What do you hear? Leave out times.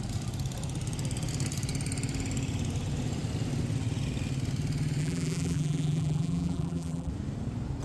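Street traffic.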